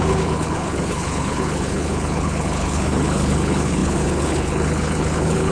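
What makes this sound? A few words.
tractor engine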